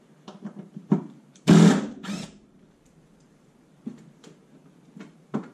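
Clicks and knocks of hand tools and plastic trim being worked on the front end of a car, with two short loud noisy bursts about two seconds in.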